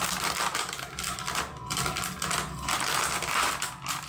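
Scissors cutting open a plastic snack packet: a rapid run of small snips and clicks as the blades work through the packaging.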